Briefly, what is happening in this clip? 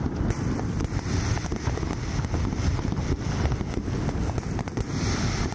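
Large fireworks display: shells bursting in a loud, dense barrage of many overlapping bangs and crackles.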